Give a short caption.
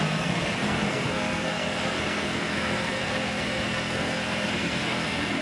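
Cotton candy machine running, its spinning head giving a steady motor hum.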